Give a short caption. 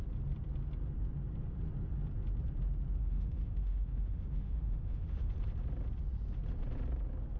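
Car driving on a packed-snow road at about 35–40 km/h: a steady low rumble of tyres and engine, with faint scattered clicks.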